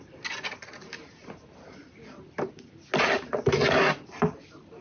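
Chenille pipe cleaners rustling and rubbing as they are pushed through and twisted together by hand, with a few small clicks and two louder rustling rushes about three seconds in.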